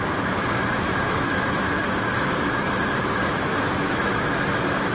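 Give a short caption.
Several circular weaving looms running at once, a loud, steady mechanical din with a constant high whine running through it.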